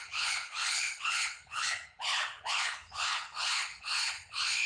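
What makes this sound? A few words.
hill myna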